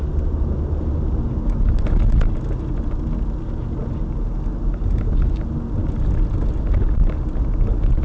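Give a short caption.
Car driving noise picked up by a dash cam.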